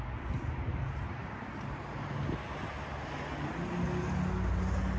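An engine running steadily at idle, a low drone with outdoor noise over it, growing a little louder and fuller about three and a half seconds in.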